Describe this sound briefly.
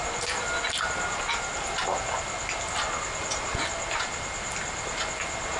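Close-miked eating sounds.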